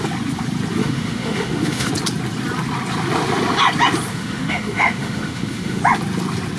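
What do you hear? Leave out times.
Short, high-pitched animal calls in quick clusters.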